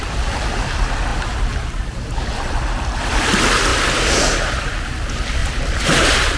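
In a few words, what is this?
waves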